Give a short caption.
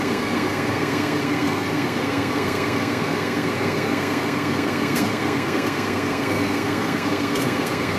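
A steady mechanical hum, like a fan or small motor running.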